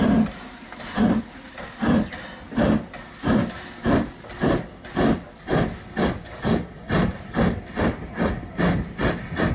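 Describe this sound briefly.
Adams O2 class 0-4-4 tank steam locomotive starting a train and pulling away. Hissing steam first.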